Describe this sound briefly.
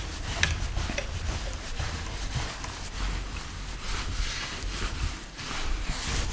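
Whiteboard eraser rubbing across a whiteboard in uneven wiping strokes, wiping the board clean.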